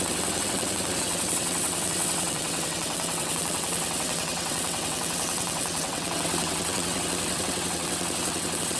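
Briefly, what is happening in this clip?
Sawmill machinery running steadily, an engine-driven saw sawing small mahogany logs into boards. The din shifts in tone several times.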